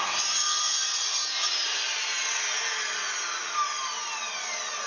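Electric chop saw: a sudden loud start, then a whine that falls steadily in pitch as the blade spins down after cutting the end off a maple bat.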